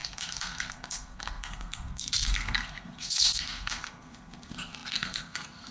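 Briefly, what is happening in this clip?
Foil wrapper of a Pokémon card booster pack crinkling in the hands.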